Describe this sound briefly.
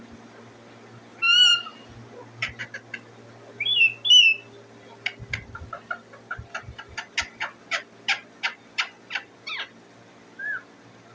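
Rose-ringed parakeet calling: a sharp screech.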